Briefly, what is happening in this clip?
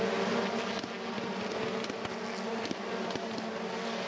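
A pack of British Touring Car Championship cars racing past at speed, their 2.0-litre turbocharged four-cylinder engines at high revs, many engine notes overlapping in a steady, loud blend.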